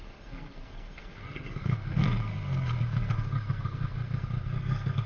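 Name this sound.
snowmobile engine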